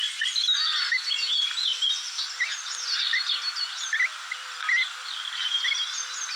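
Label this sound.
birds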